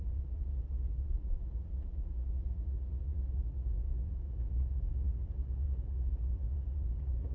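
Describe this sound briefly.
Car driving slowly, heard inside the cabin: a steady low rumble of engine and tyres, with the engine tone shifting a little in pitch.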